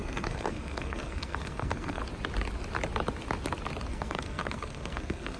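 Light, steady rain with a dense, irregular patter of separate drops.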